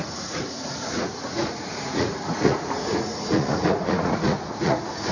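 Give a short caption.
Bulleid Merchant Navy class steam locomotive 35028 Clan Line blowing off steam in a loud, steady hiss.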